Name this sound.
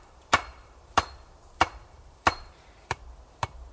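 chopping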